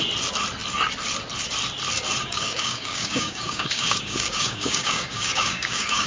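Stone roller (nora) rubbed back and forth on a flat grinding stone (shil), grinding salt-soaked raw maan kochu (giant taro) into a wet paste: a quick, even, rhythmic scraping of stone on stone.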